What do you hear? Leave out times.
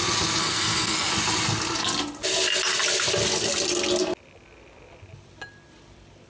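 Water running from a kitchen tap into the sink.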